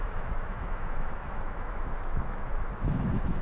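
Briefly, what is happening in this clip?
Scraping and rustling on a forest floor of dry pine needles.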